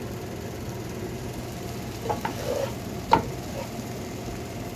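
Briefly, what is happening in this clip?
Pancit noodles being stir-fried and tossed in a pot: a steady frying sizzle under a low hum, with scattered clicks and knocks of a wooden spoon and plastic spatula against the pot.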